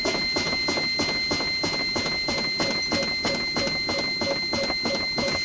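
Truck's low-air warning buzzer sounding continuously, a steady high tone with a fast even pulse of about five a second: the sign that air brake system pressure has dropped below about 60 PSI.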